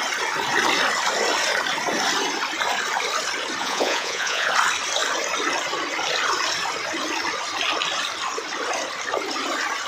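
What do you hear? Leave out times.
Floodwater running steadily across a submerged road.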